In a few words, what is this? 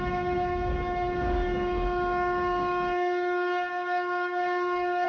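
horn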